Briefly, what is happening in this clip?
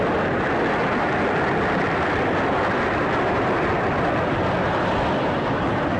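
Boeing 727 jet engines running loud and steady as the airliner rolls down the runway after touchdown.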